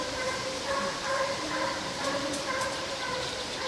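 Russian hounds giving voice on a trail: a steady run of short, repeated bays, about two to three a second.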